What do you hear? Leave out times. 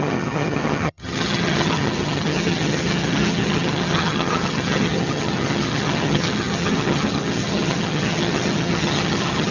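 Passenger train coaches running at speed, heard from an open coach window: a steady rumble of wheels on rails mixed with rushing air.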